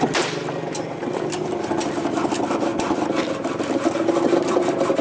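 An engine idling with a steady hum that steps up in pitch about one and a half seconds in, under scattered knocks and clatter from equipment being handled.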